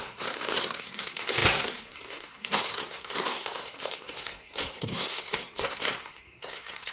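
Plastic packaging crinkling and rustling in irregular bursts as a soft-wrapped toiletry packet is handled and pushed in among other items; it dies away shortly before the end.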